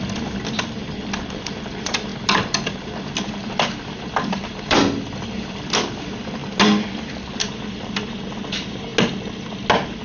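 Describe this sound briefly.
Hail pelting down: a steady hiss of falling hail and rain, with sharp, irregular clacks of individual hailstones striking hard surfaces close by.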